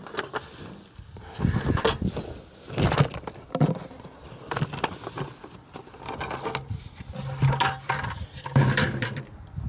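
Potting soil poured from a plastic bucket into a fabric-lined hayrack planter: the soil rustles as it slides out, with a series of knocks and scrapes as the bucket is handled against the rack and its liner.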